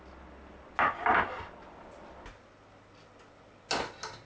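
Kitchen utensils clattering. There are two sharp knocks about a second in. Near the end a metal fork clinks twice against a saucepan as it lifts boiled new potatoes out.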